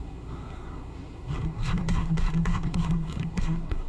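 A quick run of about a dozen irregular clicks from a computer keyboard and mouse, starting about one and a half seconds in and stopping just before the end, as the code is navigated.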